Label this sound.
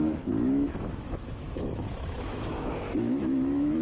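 motorcycle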